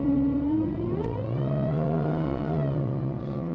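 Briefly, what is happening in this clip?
Whipple-supercharged 5.0L V8 of a 2021 Ford F-150, heard from inside the cab.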